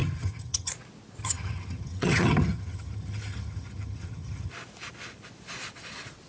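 Scissors picked up and handled to cut off the yarn: a few light clicks in the first second and a half, then one louder clack about two seconds in. Faint rustling of yarn and crochet hook follows.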